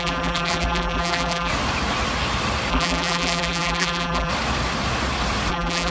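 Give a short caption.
Paddlewheel pond aerator running steadily: a low motor hum under continuous splashing water.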